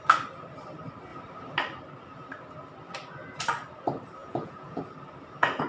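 Steel pots and lid clinking and knocking as they are handled and set down on the stove, about seven separate knocks, over a faint steady hum.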